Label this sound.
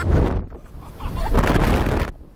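wind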